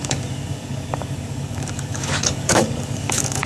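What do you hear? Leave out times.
Steady low hum of a truck's engine idling.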